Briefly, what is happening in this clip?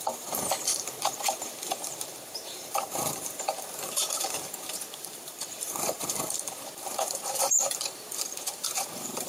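Birds working the feeders: scattered light taps and clicks of bills and feet on the wire cages and wooden platform.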